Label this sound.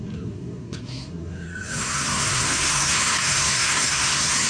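rifle gunshots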